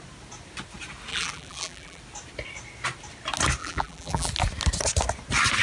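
Close handling noises: a few faint clicks at first, then a dense run of sharp clicks, crunches and scrapes from about three and a half seconds in.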